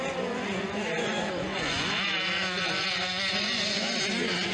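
Several motocross dirt bike engines revving hard as the bikes race by, pitch climbing and dropping with each throttle change and gear shift. There is a sweeping rise about two seconds in, after which it is louder.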